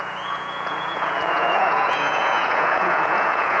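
Audience applauding, growing louder after about a second and a half.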